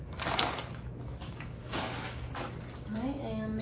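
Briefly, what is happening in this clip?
Plastic packaging of raw turkey breasts crinkling and crackling as it is torn open and handled, in irregular sharp crackles with a few louder ones.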